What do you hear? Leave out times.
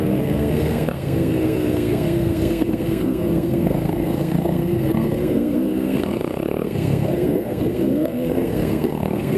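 2003 Honda CR250R's liquid-cooled single-cylinder two-stroke engine being ridden hard, revving up and dropping back over and over as the throttle is opened and shut.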